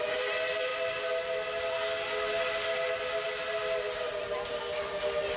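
Steam locomotive's chime whistle blowing one long, steady blast of about six seconds, several notes sounding together as a chord, over a hiss of steam.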